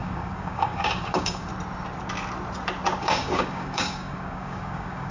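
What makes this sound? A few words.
distributor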